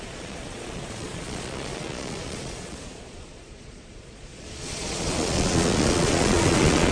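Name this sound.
noise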